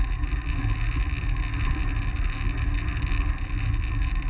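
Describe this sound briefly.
Wind rushing over the microphone of an action camera mounted on a track bike at race speed, a loud, steady low rumble with a steady hum underneath.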